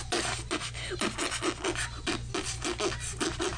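A child making rapid gunfire noises with the mouth: a fast run of short pops, about four or five a second.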